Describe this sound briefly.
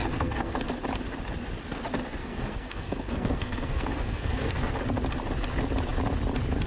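Wind buffeting a rider's camera microphone on a fast mountain-bike trail run, mixed with the clatter and rattle of the bike over rough dirt.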